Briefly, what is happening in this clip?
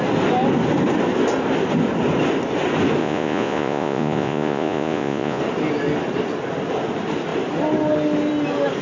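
Subway train running, heard from inside the car: a steady rumble and rail noise throughout.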